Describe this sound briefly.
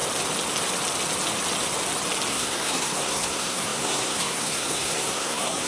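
Waterfall cascading into a pool: a steady, even hiss of falling and splashing water.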